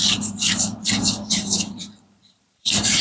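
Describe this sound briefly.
Paper wrapper of a roll of pennies crinkling and tearing as it is broken open.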